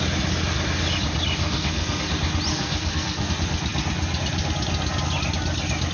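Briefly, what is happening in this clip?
An engine running steadily at idle, with a constant low drone. A few short, high bird chirps sound over it.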